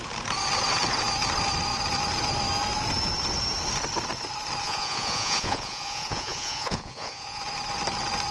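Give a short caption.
A radio-controlled dirt-oval car's motor and gears whine from on board, the pitch rising and falling as it speeds up down the straights and slows into the turns, over the rumble of its tyres on dirt.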